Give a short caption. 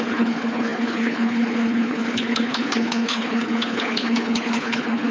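Steady loud hum with a rushing noise under it, over a large pot of kale soup at the boil.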